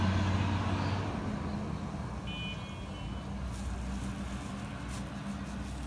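An engine running with a low steady hum that drops away sharply about a second in and then fades on more quietly. A short high beep sounds near the middle, and faint light clicks follow in the second half.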